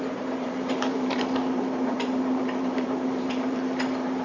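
Mazak Oil Country hollow spindle engine lathe running, a steady low hum with light irregular ticks about twice a second.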